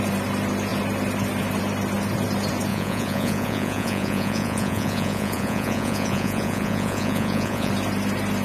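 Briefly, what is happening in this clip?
Aquarium air pump humming steadily, with water bubbling from the aeration in the tank.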